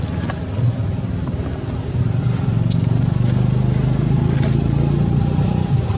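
An engine running, louder from about two and a half seconds in, with a few faint clicks over it.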